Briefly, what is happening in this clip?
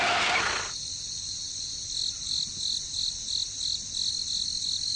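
Crickets chirring in a steady, evenly pulsing high trill.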